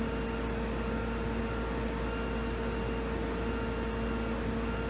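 Steady machine hum with a constant mid-pitched tone over a even background hiss.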